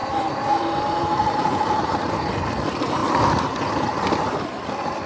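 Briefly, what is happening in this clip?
Sur-Ron X electric dirt bike riding off-road: a motor whine that rises and falls with speed, over wind rush and tyre noise, with a few knocks from rough ground.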